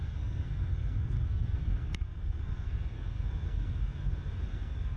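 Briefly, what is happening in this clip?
Car driving, heard from inside the cabin: a steady low road and engine rumble, with a few short sharp clicks.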